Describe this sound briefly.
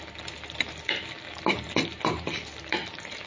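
Chopped leafy greens frying in oil in a metal pan with a steady sizzle.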